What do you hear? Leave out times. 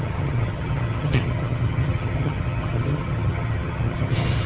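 Keihan 600 series train running, heard from inside the car: a steady low rumble of wheels and motors, with a few sharp single knocks from the track.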